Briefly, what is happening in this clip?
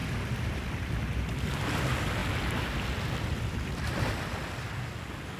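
Small waves washing onto a sandy shore.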